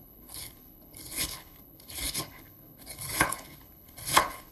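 Chef's knife slicing a wedge of red cabbage thinly on a wooden cutting board: five strokes about a second apart, each cut through the leaves ending in a knock of the blade on the board.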